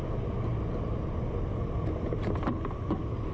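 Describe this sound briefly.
A steady, engine-like low rumble with a constant hum, under scattered clicks and knocks from fishing tackle being handled on the kayak.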